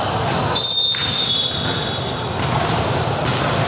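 Referee's whistle blown once, a steady high tone lasting about two seconds, starting about a second in, over the echoing hubbub of a sports hall with a few light knocks.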